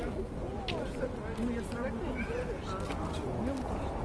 Cherry blossoms in the Japanese garden. May 6, 2022. The entry was made in front of the entrance to the garden.
Центральный федеральный округ, Россия